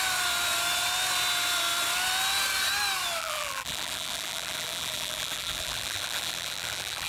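Electric chainsaw cutting through a tree limb: a steady high motor whine whose pitch sags as the chain bites into the wood. Near the end the whine falls away as the saw winds down.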